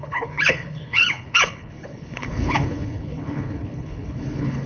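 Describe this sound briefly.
Two-week-old Labrador puppies whimpering.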